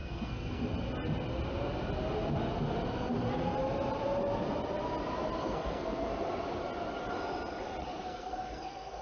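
Brussels metro train pulling out of an underground station, its drive whine rising in pitch as it gathers speed and then levelling off, over wheel rumble and a few clacks from the wheels.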